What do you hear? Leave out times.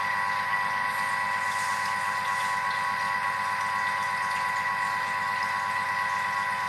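Thermomix food processor running at speed 3, mixing eggs and milk in its steel bowl: a steady motor whine made of several even tones over a fine low whirr, with no change in pitch.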